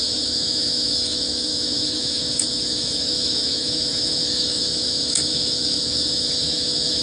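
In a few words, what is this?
wood fire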